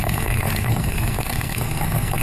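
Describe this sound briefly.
Toyota Tacoma pickup's engine running steadily under load on a rough uphill dirt track, growing gradually louder, with gravel and stones crunching and knocking under the tyres.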